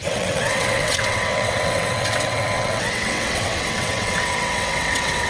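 Dyson V15 Detect cordless stick vacuum running with its hair screw tool over sofa upholstery: a steady motor whine that starts about a quarter second in and rises slightly in pitch about halfway through, with a few faint ticks.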